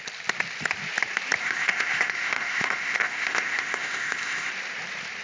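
Audience and panel applauding: an even wash of clapping with sharp, close hand claps standing out, dying down near the end.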